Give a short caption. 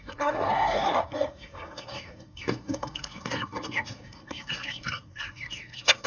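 Young chickens clucking and calling close by.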